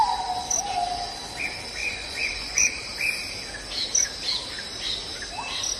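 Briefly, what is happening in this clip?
Birds calling over a steady drone of insects.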